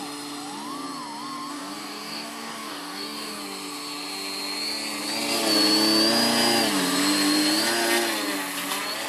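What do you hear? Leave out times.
Electric motor of a radio-controlled car whining as it is driven, its pitch rising and falling in arcs as it speeds up, slows and passes.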